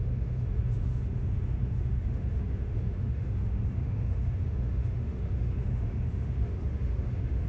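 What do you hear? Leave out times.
Steady low rumble of a V/Line diesel passenger train running, heard from inside the carriage: engine and wheels on the rails.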